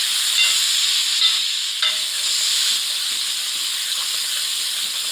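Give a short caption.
Chopped tomatoes frying with onions in hot oil in a metal kadai, a steady sizzle, while a spoon is stirred through them and clinks against the pan several times.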